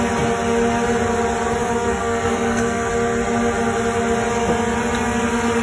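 Small quadcopter drone hovering close by, its four propellers making a steady whine.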